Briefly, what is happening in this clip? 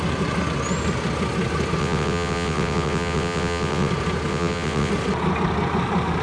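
MBxd2 diesel railcar's engine running steadily with a low rumble as the railcar passes close by on narrow-gauge track.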